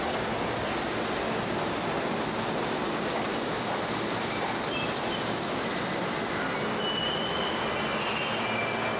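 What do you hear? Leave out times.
R42 subway train pulling into the station and braking to a stop: a loud, steady rumble of wheels on rail.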